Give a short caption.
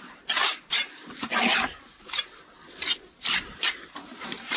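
A steel mason's hand tool scraping mortar into and along a joint against a cultured stone sill cap.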